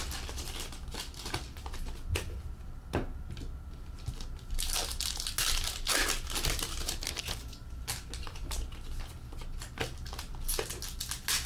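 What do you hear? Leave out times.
Upper Deck Series 2 hockey card packs being torn open by hand, the wrappers crinkling and crumpling in several bursts with quieter stretches between, as the cards are pulled out and handled.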